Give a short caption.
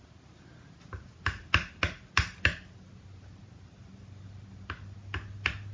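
Clear acrylic stamp block and ink pad handled on a hard craft mat.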